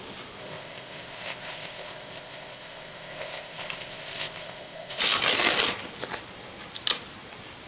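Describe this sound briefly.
Toilet paper being handled and torn by hand: faint rustling.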